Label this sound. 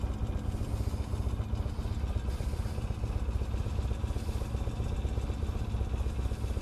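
motorcycle engine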